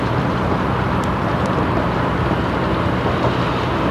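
A motorboat engine running steadily as a low hum, under a haze of water and wind noise.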